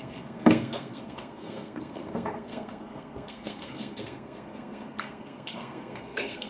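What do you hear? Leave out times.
Eating from a plate: scattered small clicks and clinks of food being mixed and picked up.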